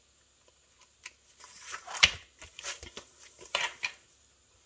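Pages of a disc-bound paper planner being flipped and pressed flat by hand: a few short paper rustles and soft knocks, the loudest a dull thump about two seconds in, after a quiet start.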